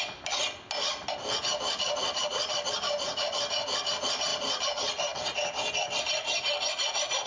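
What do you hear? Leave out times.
A steel mill file rasping in rapid, repeated strokes across the edge of an old double-bitted axe head, grinding a chipped, dull bit back to a rough working edge.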